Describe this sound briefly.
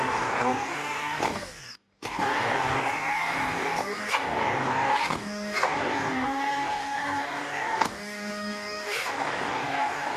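Immersion (stick) blender running in a plastic beaker, chopping boiled carrot, herring fillet and processed cheese. Its pitch shifts repeatedly as it works.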